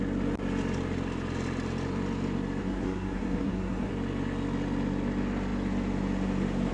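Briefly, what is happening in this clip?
Kubota B2601 compact tractor's three-cylinder diesel engine running steadily as the tractor is driven.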